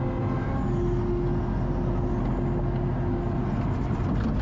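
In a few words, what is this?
track loader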